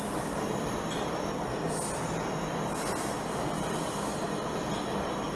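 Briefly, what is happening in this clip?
Bombardier R142 subway cars running slowly along the track.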